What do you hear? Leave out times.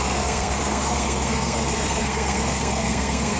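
Off-road race truck's engine idling steadily under crowd chatter.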